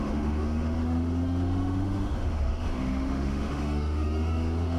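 Triumph Tiger 800's three-cylinder engine and exhaust pulling under acceleration, its pitch climbing steadily, with a short break about two seconds in before it climbs again.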